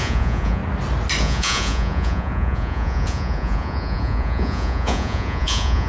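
About half a dozen sharp metallic clicks of a socket wrench on the connecting-rod bolts of a Toyota 2TR-FE engine as they are angle-tightened a further 90 degrees, the loudest about one and a half seconds in, over a steady low hum.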